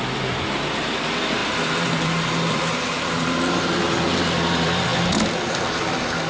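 HO scale model diesel locomotive and freight wagons running past on the track: a steady running noise with a low hum, and one sharp click about five seconds in.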